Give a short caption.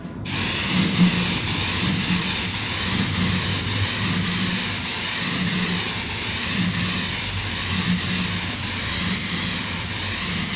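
Gravity-feed compressed-air spray gun hissing steadily as it sprays paint onto a wooden speaker box.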